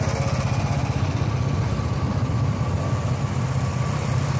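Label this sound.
motorcycle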